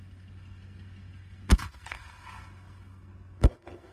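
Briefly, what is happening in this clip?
Memory Fireworks M-3 aerial shell fired from a mortar tube.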